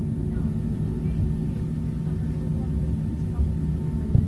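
Tram running along street rails, heard from inside the passenger car: a steady low rumble with a faint hum over it.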